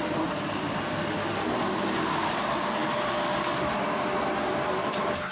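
Cylinder vacuum cleaner running steadily, its floor head being worked over carpet. Near the end comes a brief, loud whoosh of air.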